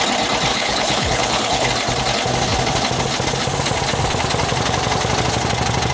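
Air-cooled VW Beetle flat-four engine running rough and uneven while the distributor is turned by hand to set the initial timing. It settles into a steadier beat about two seconds in.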